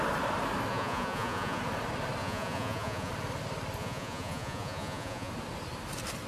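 Traffic noise from a vehicle passing on a nearby road, a steady rumble that fades away gradually.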